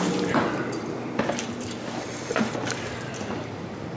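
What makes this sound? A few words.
clicks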